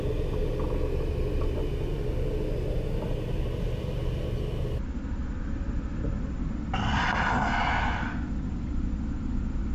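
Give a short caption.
A man gulping a drink from a glass bottle over a steady low hum.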